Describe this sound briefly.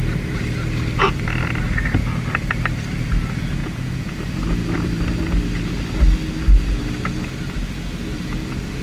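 Yamaha YZF-R1's inline-four engine idling, its pitch drifting slightly up and down, with a few low thumps.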